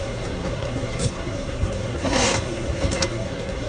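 Trading cards being handled on a desk: a few faint clicks and one brief rustle of cards sliding a little past halfway, over a steady faint hum.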